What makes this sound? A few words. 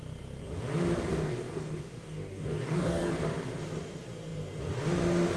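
car exhaust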